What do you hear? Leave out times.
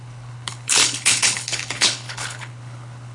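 Clear plastic wrapping crackling and crinkling as it is peeled off an e-reader.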